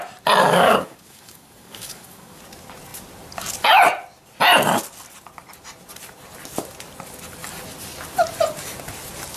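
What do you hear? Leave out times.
Six-week-old Labrador retriever puppies barking.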